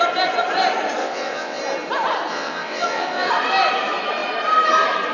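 Several voices shouting and calling out at once, overlapping into a steady chatter that echoes in a large hall during a boxing bout.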